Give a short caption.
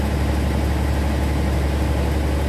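Large band sawmill running steadily as its blade saws through a big teak log: a constant low hum with a few steady tones above it, unchanging throughout.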